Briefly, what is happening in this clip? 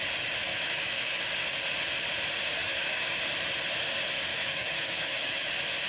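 Jet airliner's turbofan engines running at idle on the apron: a loud, steady rushing noise with a constant high whine.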